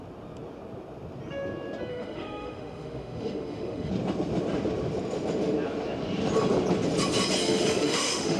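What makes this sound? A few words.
train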